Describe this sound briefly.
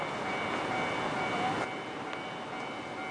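A freight train hauled by a JR Freight EF200 electric locomotive approaching at a distance.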